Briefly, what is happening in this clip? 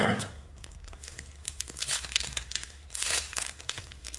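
A trading-card pack's wrapper being torn open and crinkled.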